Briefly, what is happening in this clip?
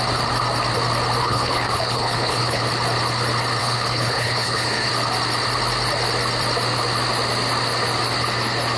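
Crickets chirping in a steady, fast continuous trill, over a low steady hum. The sound fades in just as it begins.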